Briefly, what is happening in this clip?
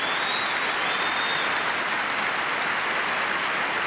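Large conference audience applauding steadily, the dense clapping of a packed auditorium.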